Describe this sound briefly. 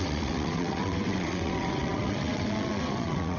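A pack of old street cars racing on a dirt oval, several engines running hard at once, their pitches rising and falling as the cars accelerate and back off.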